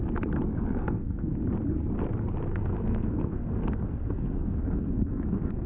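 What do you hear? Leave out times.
A mountain bike running fast downhill: wind buffeting the microphone and a steady rumble of tyres and frame rattling over rough trail, with many small knocks.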